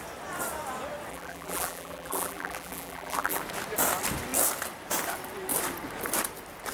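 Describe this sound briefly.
Outdoor ambience of indistinct voices of people talking, with irregular sharp clicks and knocks throughout.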